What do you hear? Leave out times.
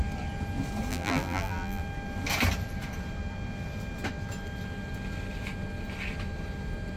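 Airliner cabin ambience.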